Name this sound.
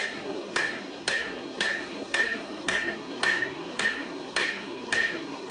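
hammer on anvil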